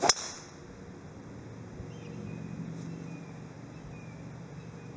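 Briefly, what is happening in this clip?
Golf driver striking a teed ball.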